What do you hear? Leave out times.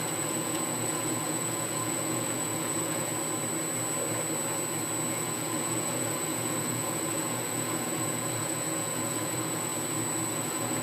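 Boxford AUD lathe running under power from an electric motor on a variable-frequency inverter: the spindle, belts and pulleys turn with a steady mechanical hum and a constant high-pitched whine.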